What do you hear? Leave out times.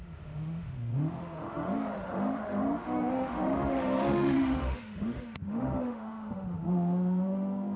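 Ford Escort RS2000 Mk1 rally car's four-cylinder engine approaching hard on a gravel stage.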